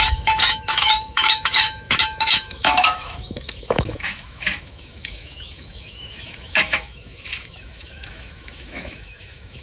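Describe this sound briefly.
Clinking of metal utensils and small bowls against a large steel wok while seasonings are added to raw chicken.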